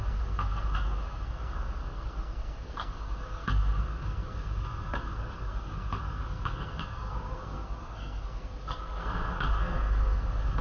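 A basketball on an indoor court: sharp thuds of the ball bouncing, being passed and caught, several seconds apart, with the loudest about three and a half seconds in and near the end, over a low steady rumble.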